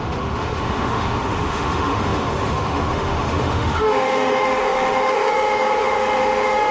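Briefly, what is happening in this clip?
Cab interior of an EMD GT46MAC (WDG4D) diesel locomotive on the move: its 16-cylinder two-stroke turbocharged 710 engine and wheels make a steady loud rumble.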